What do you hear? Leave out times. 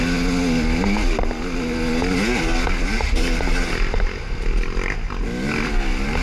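Sherco SE-R 250 two-stroke enduro bike engine revving up and down as it is ridden along a rough dirt trail, with wind buffeting the helmet-camera microphone and scattered knocks from the trail.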